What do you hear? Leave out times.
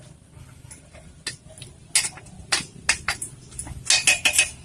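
Irregular sharp metallic clicks and taps from a wrench and bolts being worked on a motorcycle's exhaust and footpeg mounting. A few clicks are much louder than the rest.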